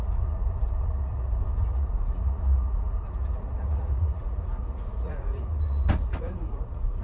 Agn s at work Alsace-Lorraine RadioFreeRobots